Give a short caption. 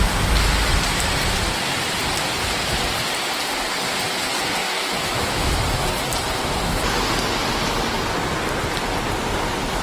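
Heavy rain pouring onto a wet paved road, a steady hiss of falling drops.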